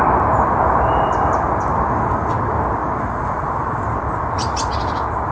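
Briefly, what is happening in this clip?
Steady rushing outdoor background noise with a low rumble, and a few faint, short bird chirps high above it.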